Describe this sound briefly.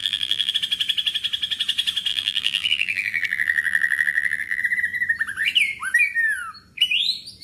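White-rumped shama singing: varied whistles and chirps.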